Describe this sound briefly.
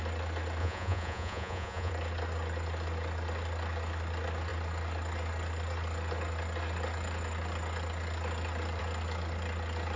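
Borewell drilling rig running steadily while it drills, its engine giving a loud, even, low hum with a constant mechanical rattle over it.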